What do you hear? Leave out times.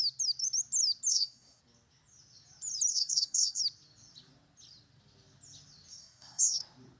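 Caged white-eye (pleci) singing.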